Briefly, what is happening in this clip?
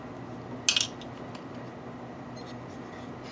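Screwdriver and the thin metal cover plate on a corded drill's gear head clinking as the plate is worked loose and lifted off.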